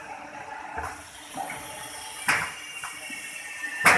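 Pneumatic flatbed screen printing machine cycling: two sharp hissing bursts of air from its cylinders, about a second and a half apart, with smaller bursts before them, over a steady machine noise.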